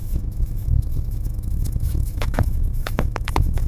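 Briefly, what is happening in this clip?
Scania K410 double-decker bus running with a steady low rumble, heard from inside the cab.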